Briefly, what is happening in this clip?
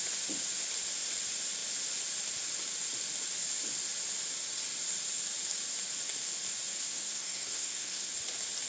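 Egg omelet and diced ham sizzling on a flat-top griddle: a steady high hiss.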